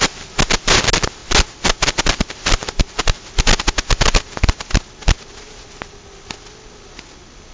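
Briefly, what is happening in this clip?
Crackling, popping static over a steady hiss from an analog FPV video link's audio channel.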